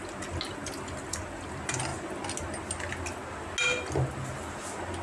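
Steel spoon stirring raw chicken pieces in an aluminium saucepan, with light scattered taps and one sharp, briefly ringing clink of metal on metal a little under four seconds in.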